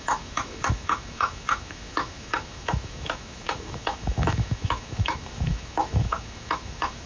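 A run of short, sharp mouth clicks and lip smacks made with puckered lips, about three a second at uneven spacing; the loudest comes just after the start.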